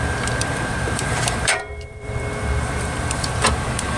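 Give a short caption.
Metal clinking and scraping as a new aluminium water pump is handled and set into place on a Toyota 5S-FE engine block. Many sharp clicks and clinks, a few ringing briefly, over a steady low rumble.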